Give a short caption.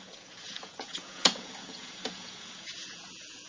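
Irregular handling noise from a sewer inspection camera's push cable being drawn back through the pipe.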